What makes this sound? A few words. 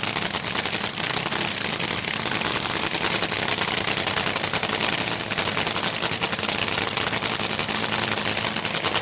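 dragster engine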